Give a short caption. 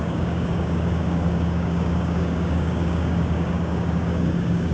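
Fast-flowing river water rushing, under the steady drone of a New Holland combine harvester's engine as the machine wades through the current.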